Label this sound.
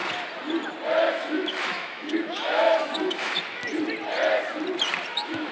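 basketball game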